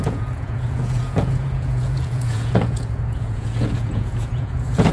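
Roll of chicken wire being unrolled across a wooden door frame: scattered rattles and taps of the wire mesh, the loudest near the end. Under it runs a steady low hum.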